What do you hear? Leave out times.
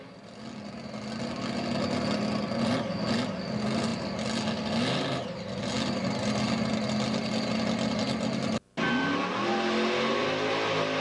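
Mini modified pulling tractor's fuel-injected engine running at high revs under load while pulling the sled, its pitch climbing slowly.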